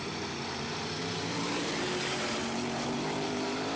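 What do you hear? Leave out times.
Small-tire street drag cars at full throttle, engines climbing in pitch as they pull down the street.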